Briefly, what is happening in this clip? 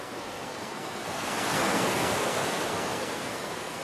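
Ocean surf breaking and washing up a sandy beach, rising and falling in slow swells.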